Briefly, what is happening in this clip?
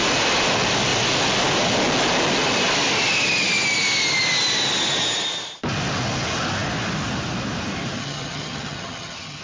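F-35B Lightning II hovering in short-takeoff/vertical-landing mode, its lift fan door open: a loud, steady jet roar.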